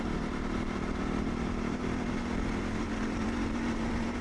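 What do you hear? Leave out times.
CSC RX4 motorcycle engine running steadily under way, a new engine in its break-in miles, heard from the rider's helmet mic over a low rush of wind and road.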